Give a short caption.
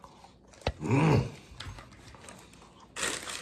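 Food wrapping crinkled and torn by hand.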